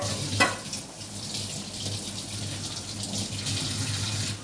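Water running steadily, as from a kitchen tap, starting just after the beginning, with a brief knock about three-quarters of half a second in.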